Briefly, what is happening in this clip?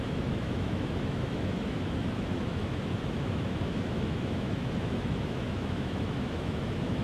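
Tiered waterfall cascading over rock ledges into shallow pools: a steady, even rush of falling water.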